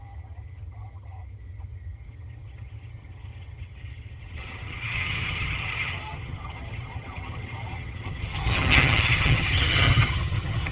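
Wind rushing over the microphone of a paragliding pilot's camera. It rises suddenly about four seconds in and grows louder and gustier near the end, with heavy buffeting thumps, as the paraglider wing takes a frontal collapse.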